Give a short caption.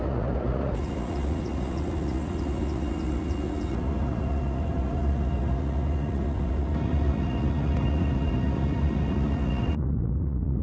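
Mi-8AMTSh helicopter's twin turboshaft engines and main rotor running in flight: a loud, steady din with a deep rumble and a turbine whine.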